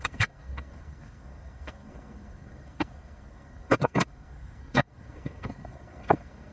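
Scattered sharp clicks and knocks of wooden parts and tools being handled on a workbench during a glue-up: two just after the start, a quick run of three about three and a half seconds in, then single knocks.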